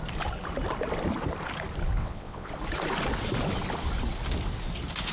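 Dry marsh reed stalks brushing and crackling against the hull of a canoe as it pushes into them, an irregular run of small rustles and snaps, sharper about halfway and again near the end.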